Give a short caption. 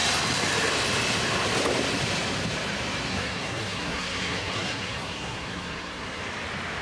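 Florida East Coast Railway freight train's empty intermodal well cars rolling past, steel wheels on the rails with a high, wavering squeal over the steady running noise.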